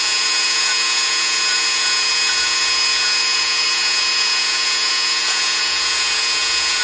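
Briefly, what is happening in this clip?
Dremel rotary tool with a small polishing wheel, running with a steady whine while it polishes varnish friction marks off a chrome-plated steel presser bar.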